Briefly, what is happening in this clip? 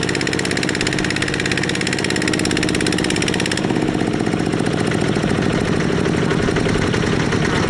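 Kubota RT120 power tiller's single-cylinder diesel engine running under heavy load, hauling a loaded trailer through deep mud.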